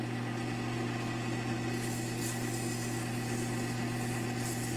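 A lathe's electric motor runs at a steady speed with an even hum. From about two seconds in, sandpaper held against the spinning wooden handle blank adds a light scratchy hiss.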